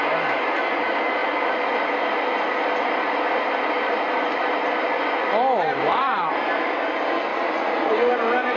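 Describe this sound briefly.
Several model diesel locomotives running together on a layout, making a steady mechanical running drone with humming tones, and people's voices murmuring over it.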